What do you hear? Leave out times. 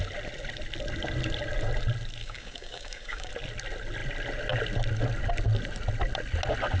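Muffled underwater sound picked up by an action camera in its waterproof housing: water sloshing and bubbling, with uneven low rumbling surges and many scattered sharp clicks.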